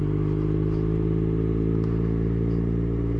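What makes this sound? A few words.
motorcycle engine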